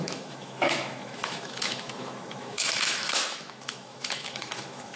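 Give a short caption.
Lip balm blister pack being pried open and crumpled by hand.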